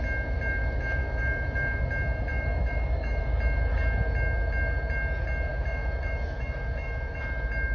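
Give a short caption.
Diesel freight locomotives, a CN ES44DC and an SD70M-2, rumbling as they make a slow reversing move, with a steady high-pitched bell ringing throughout.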